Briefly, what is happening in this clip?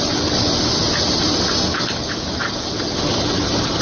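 Steady hissing background noise.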